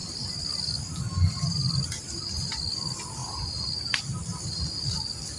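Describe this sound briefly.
Crickets trilling in a steady high-pitched chorus that pulses on and off, over a low rumble.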